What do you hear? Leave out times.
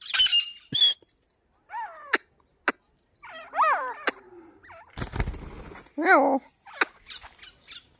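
Grey francolin (teetar) calling.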